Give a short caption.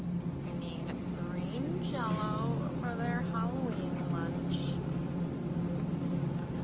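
Supermarket aisle background: a steady low hum.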